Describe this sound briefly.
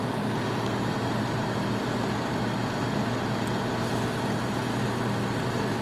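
Aerial ladder fire truck's engine running at a steady, unchanging pitch while the raised ladder is held up.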